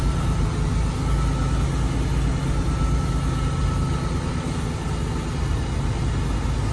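Semi-truck diesel engine running as the truck rolls slowly, heard from inside the cab: a steady low rumble.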